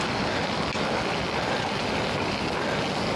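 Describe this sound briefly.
Meat frying in a pan over a campfire, a steady sizzle, with a few clicks and scrapes of a utensil stirring it in the pan.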